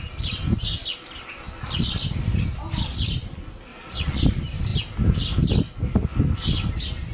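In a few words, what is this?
bird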